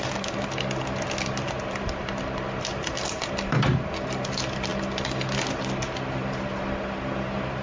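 Foil Magic: The Gathering booster pack wrapper crinkling and crackling in the hands as it is opened, in many small clicks, with one louder crackle just before four seconds in; the handling grows quieter near the end as the cards come out. A steady low hum runs underneath.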